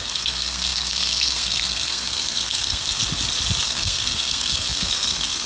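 Pork belly frying in hot oil in a pan: a steady sizzling hiss with faint scattered crackles.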